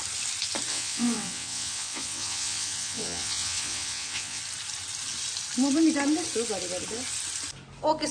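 Pieces of fried meat with sliced onions and green chillies sizzling in hot oil in a nonstick pan, stirred with a wooden spatula: a steady hiss that cuts off just before the end.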